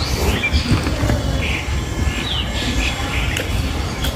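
Birds chirping in a scattering of short calls over a steady low rumble of outdoor background noise.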